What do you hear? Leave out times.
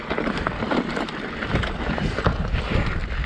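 Mountain bike riding over rocky dirt singletrack: knobby tyres crunching over gravel and rocks, with rattles and clatter from the bike, under wind rushing on the microphone.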